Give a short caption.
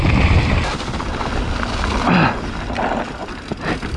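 Radon Jab enduro mountain bike descending a dirt trail at speed.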